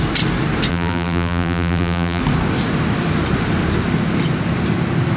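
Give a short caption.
Steady low rumbling background noise, with a few sharp clicks scattered through it.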